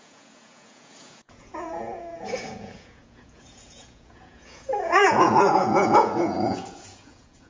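A dog vocalizing: a short whiny call about one and a half seconds in, then a louder call of about two seconds that wavers up and down in pitch.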